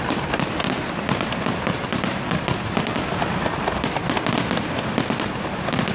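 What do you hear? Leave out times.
Aerial firework shells bursting in quick succession.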